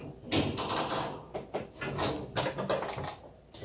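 Nylon zip tie being pulled tight around a black steel wire-grid rack: a run of small ratcheting clicks about half a second in, then scattered clicks and taps of plastic against the wire.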